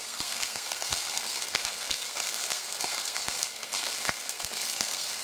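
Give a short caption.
Stick (MMA) welding arc from a MegaTec 160EF inverter, running a vertical seam with a coated electrode woven in a Z pattern. It makes a steady frying crackle, dotted with frequent sharp pops.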